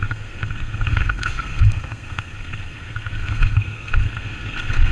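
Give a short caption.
Hardtail mountain bike (Mondraker Vantage) riding fast down a rocky forest trail: tyres rumbling over stones, with the bike rattling and knocking over the bumps.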